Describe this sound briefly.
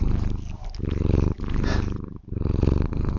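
Maine Coon kitten purring loudly while being stroked.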